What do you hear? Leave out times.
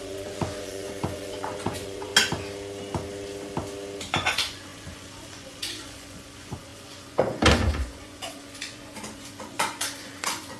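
A Samsung front-loading washing machine runs a cycle with laundry in the drum.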